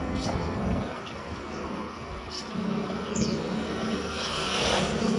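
Outdoor street traffic: a steady noise of passing vehicles, with an engine hum building from about halfway and a vehicle passing close near the end. A few short high chirps sound over it.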